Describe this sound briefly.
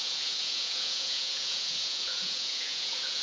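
Shower head spraying water steadily onto the floor of a tiled shower stall: an even hiss of running water.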